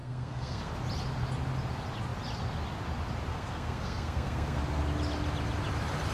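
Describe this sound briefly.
Steady background ambience with a low hum, and faint short high chirps now and then.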